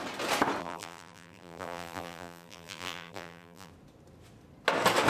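Plastic front bumper cover clattering and scraping as it is pulled free of the car and carried off, with scattered knocks, then a sudden louder burst of scraping and rattling about four and a half seconds in.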